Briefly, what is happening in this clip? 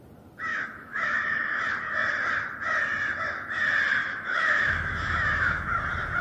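Crows cawing over and over in a dense, harsh run of calls.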